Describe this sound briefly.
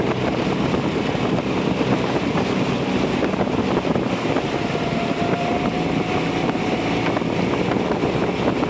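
A boat motor running steadily, with wind buffeting the microphone.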